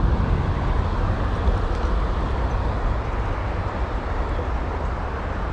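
Steady rush of creek water flowing over shallow rapids, an even noise with a deep rumble underneath.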